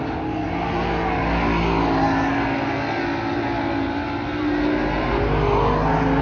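Several superstock race cars' V8 engines racing past together, each rising and falling in pitch as they accelerate out of the bend and lift off.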